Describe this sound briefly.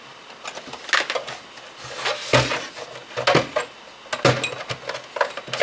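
Plastic snap-fit clips and front frame of an HP E3611A bench power supply clicking and knocking as they are pried and worked loose by hand, with rubbing and scraping of the sheet-metal cover between.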